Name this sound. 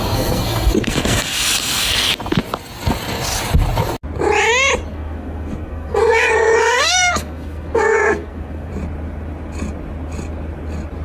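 cat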